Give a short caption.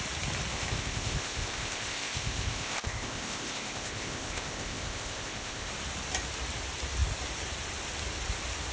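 Steady rain falling, an even hiss of drops.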